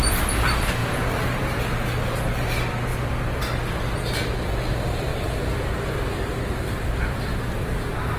Zhongshan District, Taipei City - on the Road
walking on the road, Environmental sounds, Traffic Sound, Binaural recordings, Zoom H4n+ Soundman OKM II
6 February 2014, 13:20